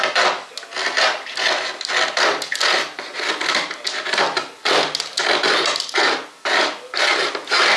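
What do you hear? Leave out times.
Hand sanding along the edge of a freshly molded wing.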